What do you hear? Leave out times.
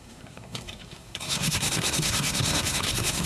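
Toothbrush bristles scrubbing the small motor of a Sony Walkman cassette mechanism in rapid strokes.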